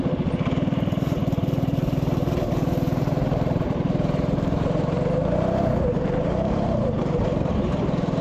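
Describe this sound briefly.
196 cc single-cylinder go-kart engine running hard under load as the kart is driven.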